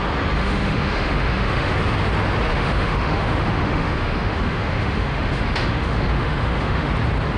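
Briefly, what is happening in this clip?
City street traffic.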